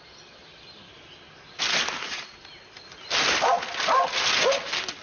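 A dog barking: one bark about two seconds in, then a quick run of barks near the end.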